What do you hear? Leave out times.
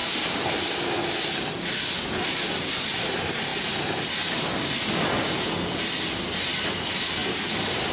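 Multihead weigher running with dry cat food kibble: a loud, steady rattling hiss of kibble shaken along the feed pans and pouring through the hoppers, broken by frequent sharp clicks.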